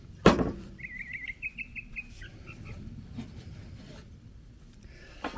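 A sharp knock about half a second in, then a bird chirping in the background: a quick series of short high notes lasting about two seconds.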